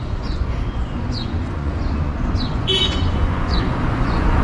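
Birds giving repeated short, high, falling chirps over a steady low rumble of city traffic, with one brief harsh squeal about three seconds in.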